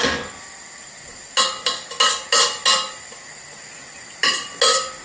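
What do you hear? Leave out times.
Metal spoon knocking against a stainless steel cooking pot as coconut oil is tapped off it into the pot.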